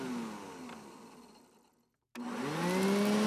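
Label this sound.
robot vacuum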